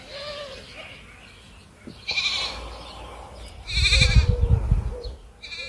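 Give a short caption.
Farm livestock bleating: several short, wavering calls, one after another.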